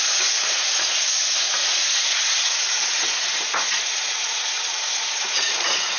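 Stir-fried vegetables and turkey in sweet and sour sauce sizzling in a frying pan, stirred with a wooden spatula that scrapes the pan a few times. The sizzle eases off a little near the end.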